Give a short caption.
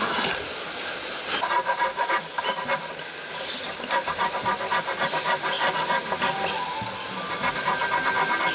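A steel chisel scraping and paring wood out of a mortise in a thick wooden plank, in several spells of rapid rasping strokes.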